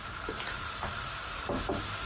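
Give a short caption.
Sugar and jaggery heating in a nonstick pan for caramel, sizzling softly.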